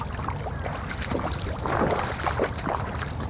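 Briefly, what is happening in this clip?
A horse's hooves splashing and sloshing in shallow pond water.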